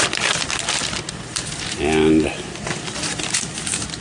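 Plastic mailing bag crinkling and crackling as it is handled and torn open by hand, densest in the first second and a half, with a few scattered crackles after.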